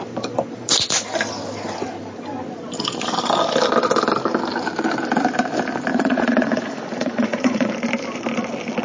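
A can of Guinness Draught cracked open with a sharp double crack about a second in. From about three seconds on it is poured upside down into a pint glass: a steady fizzing, gurgling pour as the nitrogen-widget beer surges into foam.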